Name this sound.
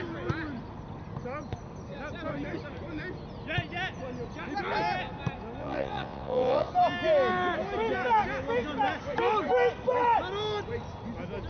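players shouting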